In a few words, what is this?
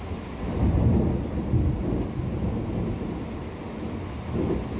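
thunder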